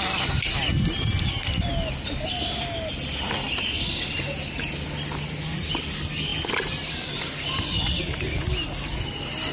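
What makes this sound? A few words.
birds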